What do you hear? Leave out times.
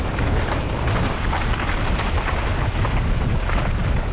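Wind buffeting the microphone of a mountain bike rider's camera on a fast downhill run, over a steady rumble of tyres on rough ground. Many sharp knocks and rattles come from the bike clattering over the terrain.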